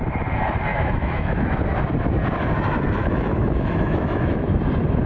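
Jet engines of an Airbus A321 airliner at takeoff thrust, just after liftoff as it climbs away: a steady, loud jet roar with a deep rumble.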